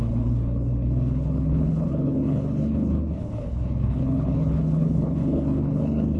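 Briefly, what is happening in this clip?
Heavy truck's diesel engine pulling under load.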